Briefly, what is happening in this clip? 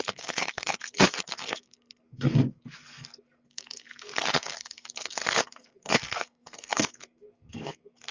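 Foil wrapper of a Panini Certified football card pack crinkling and tearing as it is ripped open and handled, in many irregular short bursts. A faint steady hum runs underneath.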